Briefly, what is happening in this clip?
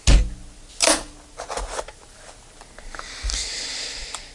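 A sealed trading card box being unwrapped and opened by hand: tearing and crinkling of its wrapper, rustling and small clicks.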